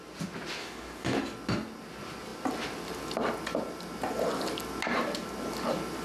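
A wooden spatula stirring thick tomato sauce in a nonstick pan, knocking and scraping against the pan's sides and bottom in irregular strokes.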